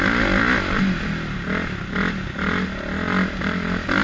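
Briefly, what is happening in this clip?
Dirt bike engine running on a trail, its pitch rising and falling with the throttle.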